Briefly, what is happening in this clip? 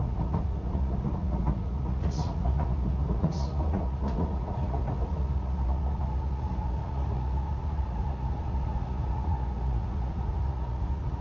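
Singapore MRT train running between stations, heard from inside the carriage.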